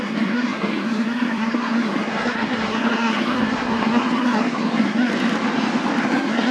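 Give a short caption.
Garratt steam locomotive working a train, its exhaust and running noise growing steadily louder as it approaches.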